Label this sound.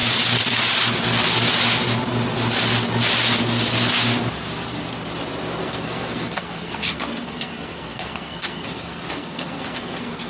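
plastic bag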